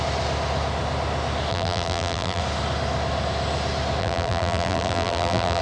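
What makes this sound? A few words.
engine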